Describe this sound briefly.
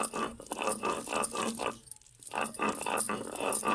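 Stone roller (batta) grinding boiled raw-mango pulp on a grooved stone slab (sil), scraping in quick repeated strokes.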